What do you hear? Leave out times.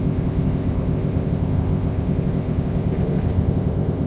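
Inside a MAZ-303 low-floor city bus under way: steady engine and road noise, with occasional short clicks and rattles.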